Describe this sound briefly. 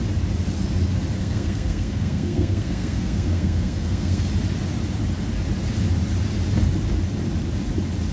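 Steady low rumble of a car driving on a rain-soaked road, heard from inside the cabin.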